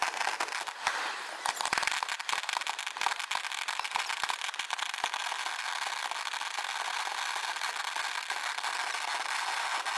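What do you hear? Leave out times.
Aerial fireworks at a display's finale: dense, continuous crackling and popping of bursting shells.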